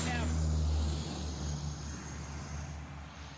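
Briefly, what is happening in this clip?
Twin-turboprop plane running at high power down the runway on its takeoff roll as it passes close by: a deep propeller drone with a high turbine whine.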